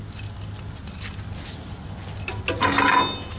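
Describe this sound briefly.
Freshly cut steel pieces clinking and scraping against each other and the metal band saw table as they are handled.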